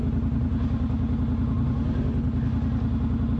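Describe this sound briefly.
ATV engine running steadily at low revs as the quad creeps through muddy water.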